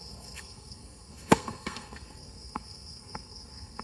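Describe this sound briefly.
Tennis rally in men's doubles on a hard court.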